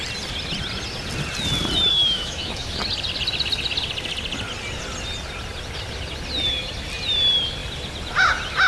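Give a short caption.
American crow cawing in three series.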